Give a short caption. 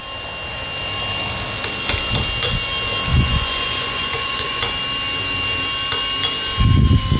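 Robotic milling spindle running on marble: a steady high whine over a hiss, with a few low thuds.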